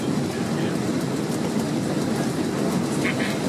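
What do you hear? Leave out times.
Steady cabin noise inside a Boeing 767-300ER in flight: a low, even rush of engine and airflow noise.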